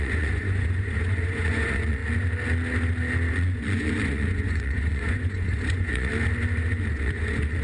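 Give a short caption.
Street stock race car's engine running hard, heard from inside the cockpit.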